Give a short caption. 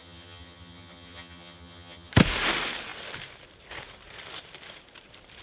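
Dry leaves crunching and rustling underfoot, with dry sticks snapping and cracking, while firewood is gathered on a leaf-covered slope. The sound comes in irregular bursts with quieter gaps between them.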